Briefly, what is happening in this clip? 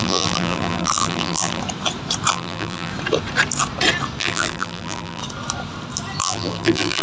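Close-up chewing and crunching of food in a person's mouth while eating spicy seafood papaya salad by hand.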